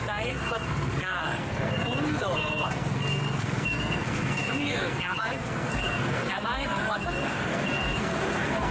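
Street traffic with motorbike engines running, under talk. Through the middle there is a steady run of short high beeps, about two a second.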